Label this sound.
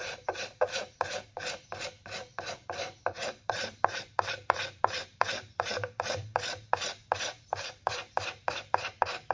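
file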